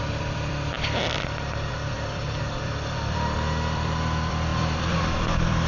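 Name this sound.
ATV engine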